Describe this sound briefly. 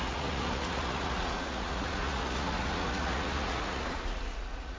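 Steady diesel-engine drone from parked heavy trucks and their trailer refrigeration units, an even low hum under a wash of noise.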